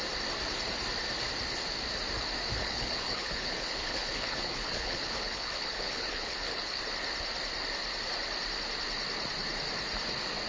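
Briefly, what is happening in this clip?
Crickets and other insects chirping steadily: a constant high trill.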